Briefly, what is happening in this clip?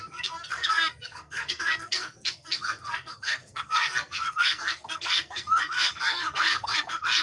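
A flock of helmeted guineafowl calling continuously, a dense chatter of rapid repeated notes from many birds at once.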